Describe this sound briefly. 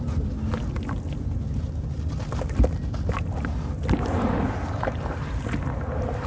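A lump of dry white sand-cement crumbling and crunching in the hands.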